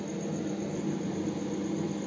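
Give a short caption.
Steady low hum with a fast, even, high-pitched insect chirping running over it.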